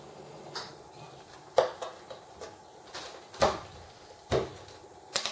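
Small laser-cut plywood latch parts clicking and tapping together, and against the wooden tabletop, as they are pressed into place by hand. The sharp clicks come irregularly, about one a second.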